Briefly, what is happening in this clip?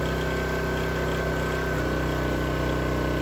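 Built-Rite hydraulic log splitter's small gas engine running steadily under load, with a steady high whine above it, while the ram pushes logs through the wedge.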